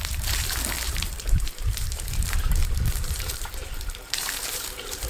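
Water gushing and splashing as it is poured from a bucket into a drum, filling it to prime a siphon pipe.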